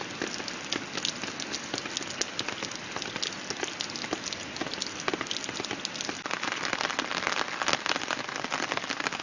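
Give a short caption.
Steady rain falling on a pond, wet ground and a wooden deck.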